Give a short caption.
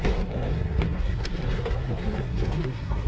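Steady wind buffeting the microphone of a cyclocross bike moving at race speed, with many short rattles and knocks from the bike over rough ground.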